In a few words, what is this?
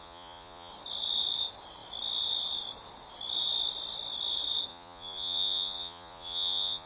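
cricket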